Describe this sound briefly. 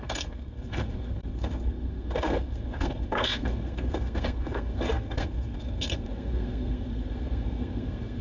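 Cooking utensil scraping and clicking against a nonstick pan as diced onion and celery are stirred.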